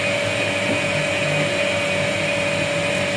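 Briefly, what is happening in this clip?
Industrial sewing machine's motor humming steadily, with several short low runs as it stitches in brief spurts.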